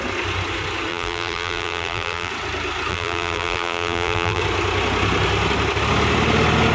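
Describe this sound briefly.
Sonalika DI tractor's diesel engine labouring as it hauls a trailer loaded with soil up a muddy track, getting steadily louder as it comes close.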